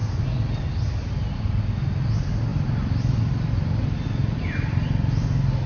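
Outdoor ambience: a steady low hum under a short high chirp that repeats roughly once a second, with one brief falling call about four and a half seconds in.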